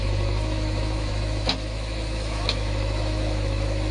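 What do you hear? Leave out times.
Diesel engine of a JCB 3DX backhoe loader running steadily as the backhoe digs earth and swings to dump it into a truck, with a few brief sharp knocks along the way.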